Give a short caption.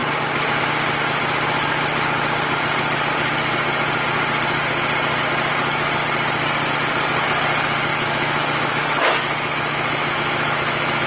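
Gasoline engine of a Wood-Mizer LT15 portable bandsaw mill running steadily.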